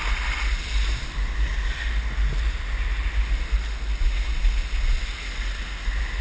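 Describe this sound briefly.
Skis or a snowboard sliding and scraping over packed snow as a steady hiss, with wind buffeting the camera microphone as a low rumble.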